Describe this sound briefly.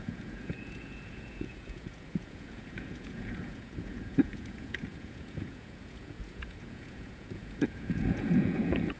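Muffled underwater noise picked up by a camera in a waterproof housing.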